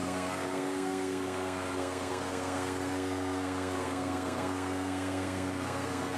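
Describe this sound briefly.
Corrugated cardboard production line machinery running steadily: a constant hum of several steady tones over a noisy mechanical wash.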